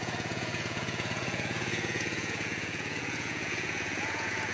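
A small engine running steadily, with a fast, even pulse.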